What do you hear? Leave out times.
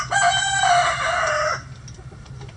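Backyard chickens clucking now and then while foraging, with scattered faint ticks.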